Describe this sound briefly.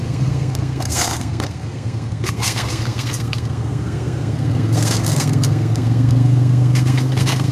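Crushed ice scooped and scraped into a plastic cup.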